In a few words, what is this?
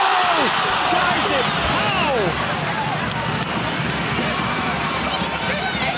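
crowd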